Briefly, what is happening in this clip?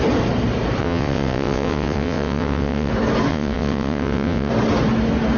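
Paper straw production machinery running.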